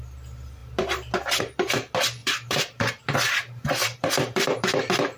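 Metal spoon scraping batter out of a mixing bowl over a glass baking dish. It starts about half a second in as a quick, irregular run of short scrapes, about four a second.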